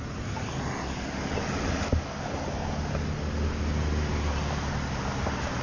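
Road traffic: cars passing with a low engine and tyre rumble that swells for a couple of seconds midway, heard with wind on a bicycle-mounted GoPro's microphone. One sharp knock about two seconds in.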